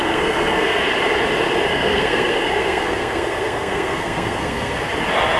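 Jet engine noise from an Airbus A330-900neo's Rolls-Royce Trent 7000 turbofans at climb thrust, a steady loud rumble heard from behind as the airliner climbs away after takeoff.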